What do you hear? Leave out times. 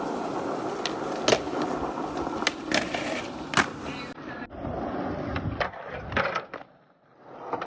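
Skateboard wheels rolling on concrete, broken by sharp clacks of the board popping, landing and striking ledges.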